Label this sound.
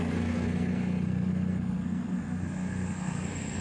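diesel train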